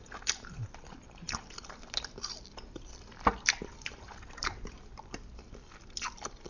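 Close-miked chewing of air-fried salmon and grits, with wet mouth clicks at irregular moments.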